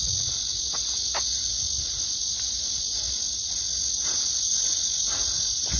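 Steady high-pitched chorus of insects singing without a break.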